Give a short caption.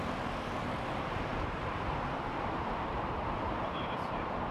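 Steady traffic noise from cars passing on a busy multi-lane road close by: a constant wash of tyre and engine sound at an even level.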